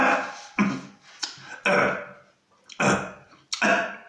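A man coughing and clearing his throat in a series of about six short coughs, muffled into a tissue: a swallow of yogurt drink has gone down the wrong way.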